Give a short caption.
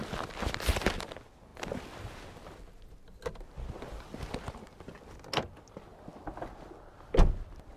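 Rustling and knocking as a bag and gear are handled beside a parked car.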